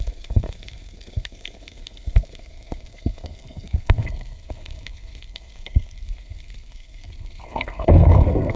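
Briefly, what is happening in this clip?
Underwater sound heard through a camera housing: many scattered clicks and knocks over a faint crackling hiss.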